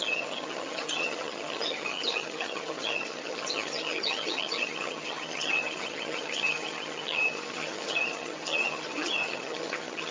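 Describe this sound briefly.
Small songbird singing.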